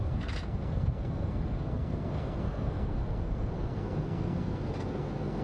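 Fendt Vario 820 TMS tractor's six-cylinder diesel engine running steadily as the tractor drives past with its mulchers raised, with a brief clatter about half a second in.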